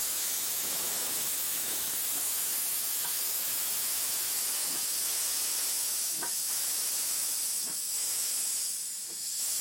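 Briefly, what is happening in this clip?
Steam locomotive pulling away: a loud steady hiss of escaping steam.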